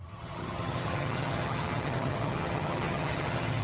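Steady low vehicle rumble with a hiss, fading in over the first second.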